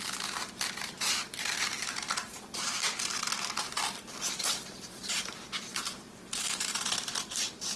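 Small scissors cutting through a folded sheet of paper: a run of irregular snips with paper rustling as the sheet is turned, and one sharp click about three seconds in.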